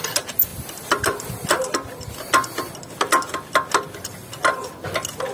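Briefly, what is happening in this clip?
Socket ratchet clicking in quick runs as spark plugs are unscrewed from the engine's plug wells, with the odd louder knock of the tool against the metal.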